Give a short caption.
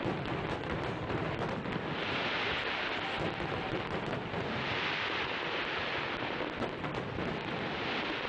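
Fireworks display: a steady barrage of bangs and dense crackling.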